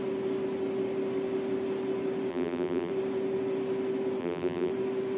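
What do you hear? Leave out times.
Electric reach truck's hydraulic pump motor whining steadily as the mast lifts a loaded pallet toward the top rack.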